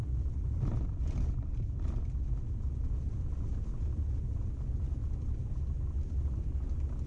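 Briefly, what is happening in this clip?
An off-road vehicle driving along a sandy dirt track: a steady low rumble of engine and tyres.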